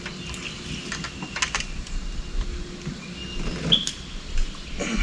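Scattered light clicks and taps, like fishing tackle being handled in a small boat, over a faint steady hum. A short high chirp comes about four seconds in, and a louder rustle of movement near the end.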